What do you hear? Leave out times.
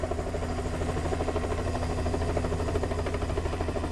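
Small two-bladed helicopter hovering: a steady rotor beat and engine drone that holds an even level.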